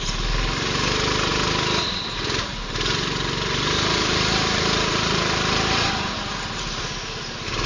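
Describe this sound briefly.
Go-kart engine heard from on board at racing speed. Its note rises as the kart accelerates down each straight and drops briefly when the driver lifts off for a corner, several times over.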